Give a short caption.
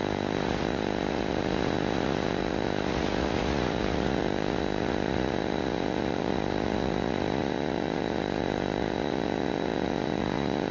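FPV quadcopter's audio track.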